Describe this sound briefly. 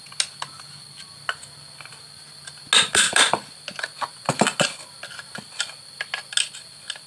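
Irregular metal clicks and taps of a screwdriver working at the spring-loaded shoes of a Honda Vario scooter's centrifugal CVT clutch.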